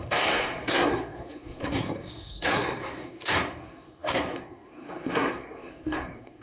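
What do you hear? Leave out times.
A person climbing steel tower stairs.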